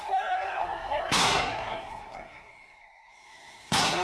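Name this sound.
machine gun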